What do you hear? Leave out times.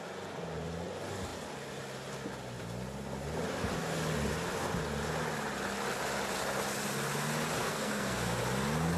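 Off-road 4x4 engines working through deep mud. A Toyota Land Cruiser 70-series revs up and down several times, its pitch swelling and falling.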